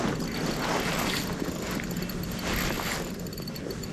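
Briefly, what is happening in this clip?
Bursts of rushing wind and rustling on the microphone as the rod is swept and the angler moves.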